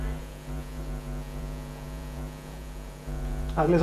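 Steady electrical mains hum, a low continuous drone, with a man's voice starting just at the end.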